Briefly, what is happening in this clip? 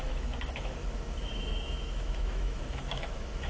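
Computer keyboard being typed on, irregular key clicks, over a steady low hum.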